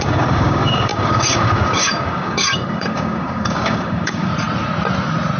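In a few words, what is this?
fish scaling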